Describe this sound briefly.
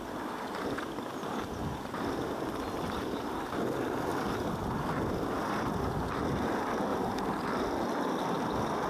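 Inline skate wheels rolling over rough asphalt.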